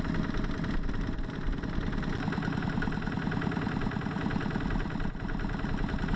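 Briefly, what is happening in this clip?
Single-cylinder diesel engines of two-wheel walking tractors running steadily, a fast even chugging.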